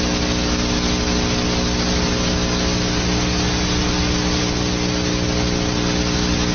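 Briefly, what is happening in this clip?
VHS tape playback noise: a steady, faint hiss with a low hum under it.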